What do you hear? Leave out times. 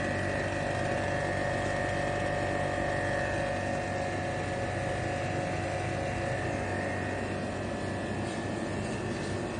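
Rico Italy RI-S6 portable electric pressure washer running steadily, its motor and pump giving an even whine and hum.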